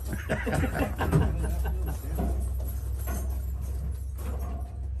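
People talking indistinctly over a steady low hum, with no gunfire.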